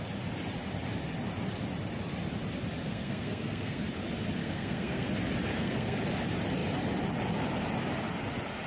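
Sea waves breaking and washing up a sandy beach, a steady surf noise that swells to its loudest about five and a half to seven and a half seconds in and eases off near the end.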